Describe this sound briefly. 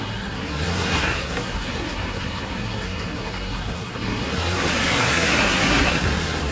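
Chevrolet 2500HD pickup's diesel engine running under load, its tyres churning through slush and snow. A faint high turbo whistle rises and falls a few times.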